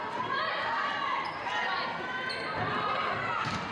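Volleyball rally in a school gymnasium: players and spectators shouting and calling out throughout. A sharp smack of a hand hitting the ball comes near the end, echoing in the hall.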